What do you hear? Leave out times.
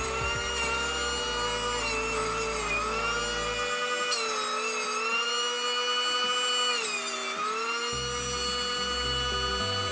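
Oster electric juice extractor running with a steady high whine. Its pitch sags a few times, with bursts of grinding noise, as celery stalks are pushed down the feed chute and shredded.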